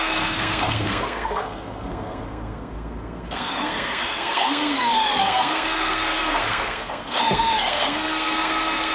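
Power drill spinning a 3D-printed closed-impeller centrifugal water pump on its first wet test: a steady motor whine that stops for about two seconds, starts again, sags and recovers in pitch twice as the speed varies, cuts out briefly once more, then runs steady.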